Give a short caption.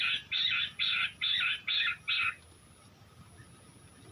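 Bush quail calling.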